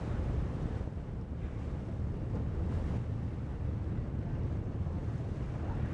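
Wind buffeting the microphone over the steady low rumble of a whale-watching boat's engine, with the wash of the sea.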